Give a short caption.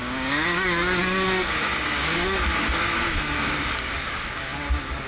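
Suzuki RM144 two-stroke motocross bike engine ridden hard, revs climbing and falling as the throttle is opened and shut through the gears, with quieter off-throttle lulls between bursts. Heard from the rider's helmet.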